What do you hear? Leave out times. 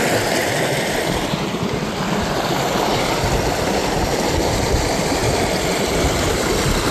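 Mountain creek rushing over rocks.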